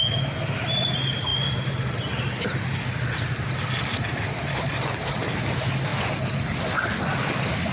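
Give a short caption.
Origami paper being handled and creased on a wooden table.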